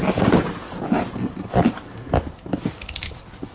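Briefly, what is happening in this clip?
A cardboard Hot Wheels shipping case being opened and the carded cars inside handled: irregular rustling and scraping of cardboard and plastic packaging, with a few longer, louder scrapes.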